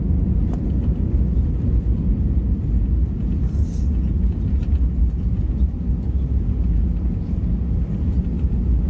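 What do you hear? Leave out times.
Airbus A320 cabin noise heard from a passenger seat: a steady low rumble of engines and airflow, with faint scattered ticks and rattles.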